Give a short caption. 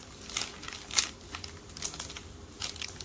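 Clear plastic bag crinkling and rustling as a cat pushes its way inside, a run of short irregular crackles.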